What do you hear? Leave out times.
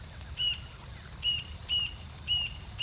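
Rufous-tailed jacamar singing.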